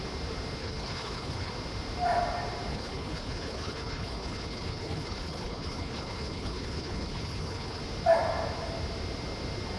Ascolto il tuo cuore, città, I listen to your heart, city. Several chapters **SCROLL DOWN FOR ALL RECORDINGS** - Evening, first day of students college re-opening in the time of COVID19 Soundscape
"Evening, first day of students college re-opening in the time of COVID19" Soundscape
Chapter CXXII of Ascolto il tuo cuore, città. I listen to your heart, city
Tuesday, September 1st, 2020, five months and twenty-one days after the first soundwalk (March 10th) during the night of closure by the law of all the public places due to the epidemic of COVID19.
Start at 10:36 p.m. end at 11:29 p.m. duration of recording 52’51”
The student's college (Collegio Universitario Renato Einaudi) opens on this day after summer vacation.